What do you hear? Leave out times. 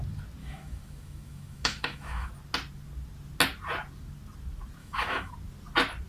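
Scissors snipping the loose copper strands of a frayed MagSafe cable's braided shield: a series of short, sharp snips at irregular intervals.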